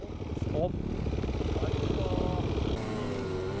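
Small two-stroke motocross bike engines, a KTM 65 among them, running at a low idle with a dense rapid beat. About three seconds in, the sound changes to one engine running higher, its pitch rising and falling as it rides off.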